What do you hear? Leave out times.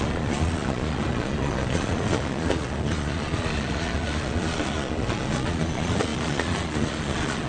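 Double-stack intermodal freight cars rolling past close by: a steady rumble of steel wheels on rail, with frequent sharp clicks and clatter as the wheels cross the rail joints.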